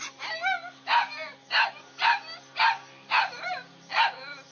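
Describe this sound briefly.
Bakarwal puppy barking over and over.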